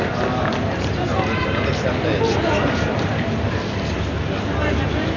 Istanbul Soundscape, Sunday 13:05 Galata Tower
Istanbul ambient soundscape on a Sunday afternoon at the Galata Tower plaza, binaural recording